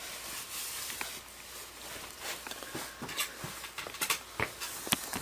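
Light scraping and small sharp clicks of small hard objects being handled, over a steady hiss. The clicks come thicker and louder in the second half.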